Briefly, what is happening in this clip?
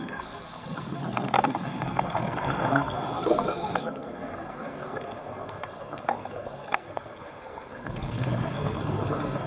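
Scuba regulator breathing heard underwater.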